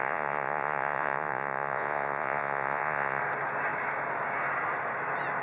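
Steady outdoor background rumble with a faint hum. From about two seconds in to near the end, a bicycle's rear freewheel ticks rapidly as the bike is pushed along. A short waterfowl call comes near the end.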